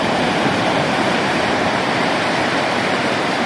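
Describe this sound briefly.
Sea surf breaking on a sandy beach: a steady rush of waves with no distinct single crashes.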